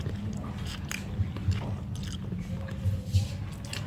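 A person chewing a mouthful of rice and small dried fish close to the microphone: irregular soft thumps with faint clicks.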